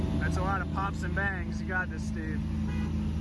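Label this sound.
car engine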